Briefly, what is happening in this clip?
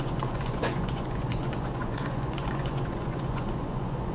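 Typing on a computer keyboard: irregular runs of key clicks, with a steady low hum underneath.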